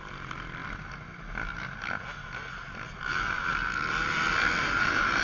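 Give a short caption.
Motocross dirt bike engine running hard under the rider, heard onboard, its pitch rising and falling several times as the throttle opens and closes through the gears, with other dirt bikes running close ahead. A few sharp knocks come in between.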